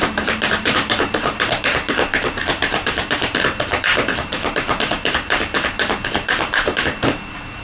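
A deck of tarot cards being shuffled by hand: a rapid run of soft card slaps and flicks that stops about six and a half seconds in.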